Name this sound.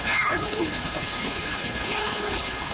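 toddler voice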